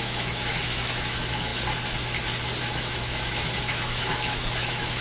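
Small tiered patio water fountain trickling steadily, over a constant low hum.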